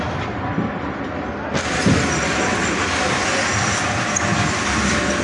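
Steady din of a busy loading floor, with a couple of short knocks as foam and wooden boxes are handled and set down.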